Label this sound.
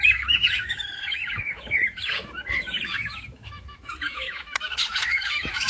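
budgerigar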